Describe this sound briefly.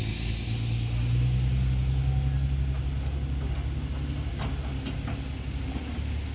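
Volvo EC210D crawler excavator's diesel engine running steadily, its pitch and load swelling several times as the arm and bucket dig and lift dirt.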